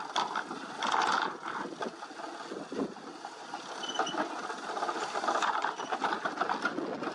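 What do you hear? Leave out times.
Excavator with a vibratory sheet-pile hammer hanging from its boom, engine running under a rattling metal clatter.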